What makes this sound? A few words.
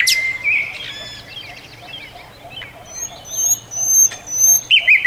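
bird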